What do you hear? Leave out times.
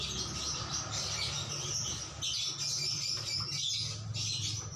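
Small birds chirping and trilling in quick irregular bursts, over the splashing and rubbing of clothes being hand-washed in a plastic tub of water, with a steady low hum underneath.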